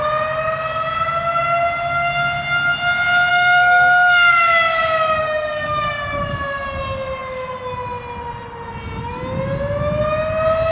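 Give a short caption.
Federal Signal 2001-130 single-tone rotating electromechanical warning siren sounding a test in a wail.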